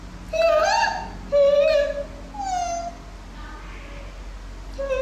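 Monkey calling: four short, high-pitched calls, the third gliding down in pitch, with a single sharp click near the end.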